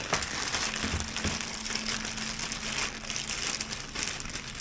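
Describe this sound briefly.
Plastic shaker bag crinkling steadily as a pork chop is shaken inside it to coat it in seasoned breading mix.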